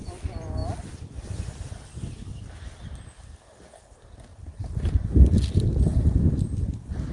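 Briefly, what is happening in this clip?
Wind rumbling on the microphone in gusts that come and go, with a few faint short calls in the background.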